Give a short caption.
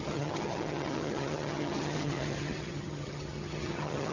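Sea water washing around a small outrigger fishing boat, with wind buffeting the microphone and a few light knocks.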